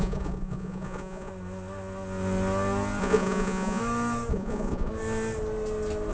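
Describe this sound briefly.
Toyota Corolla AE92 race car's four-cylinder engine heard from inside the cabin at racing speed. The revs climb and fall repeatedly, with short dips at gear changes and lifts.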